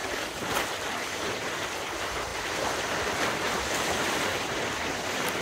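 Small waves washing steadily onto a stony shore, with a single click a little under a second in.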